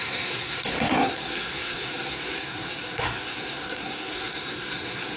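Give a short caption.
Egg-and-milk-soaked bread slices sizzling as they fry in a pan, a steady crackling hiss with small pops. A few knocks of a wooden spatula against the pan.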